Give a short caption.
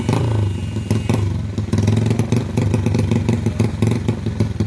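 Modified single-cylinder underbone motorcycle engine (56 mm bore, stroker crank, grind cam with 7.5 lift, 32 mm carb) running through a wide-open Noo Lamluka exhaust and being revved in many quick throttle blips.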